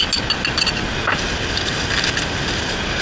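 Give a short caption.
Knife blade clicking and tapping on a ceramic plate as vegetables are cut on it, with scattered clinks in short clusters over a steady background hum.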